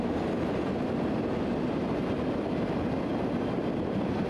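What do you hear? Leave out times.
Freight cars rolling past: a steady, unbroken noise of steel wheels running on the rails as a long train of gondolas, covered hoppers and tank cars goes by.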